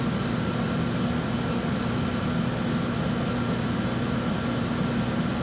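Portable air conditioner running on high with its compressor on: a steady rush of fan air over a low hum, with a faint high whine.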